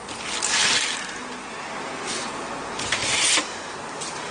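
Handfuls of raw Chinese broccoli leaves rustling as they are scooped out of a plastic colander, in two bursts about half a second in and about three seconds in, over a steady hiss.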